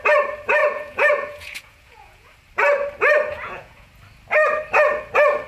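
A dog barking in short, sharp barks, grouped in quick runs of two to four with pauses between.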